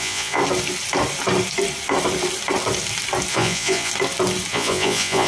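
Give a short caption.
Shallots, curry leaves, green chillies and coconut pieces sizzling in hot oil in a small kadai while they brown, with a spatula scraping and tapping the pan at irregular moments as they are stirred.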